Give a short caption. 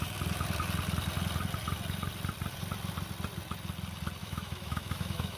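Vintage Douglas flat-twin motorcycle engine running steadily, with a fast even beat and a light repeated ticking over it.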